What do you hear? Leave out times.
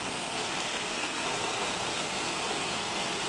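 Steady rushing of a tall waterfall, an even wash of water noise.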